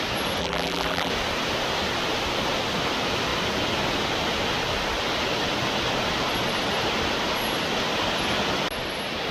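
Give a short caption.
Tat Mok waterfall.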